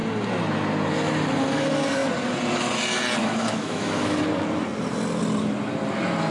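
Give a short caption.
Several V6 enduro stock cars racing in a pack, their engines revving up and down as they go through the turns, with several engine notes overlapping.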